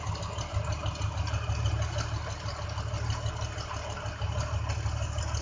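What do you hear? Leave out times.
New Holland combine harvester's diesel engine running steadily while its unloading auger discharges rice grain into a truck, a continuous low drone that swells a little now and then.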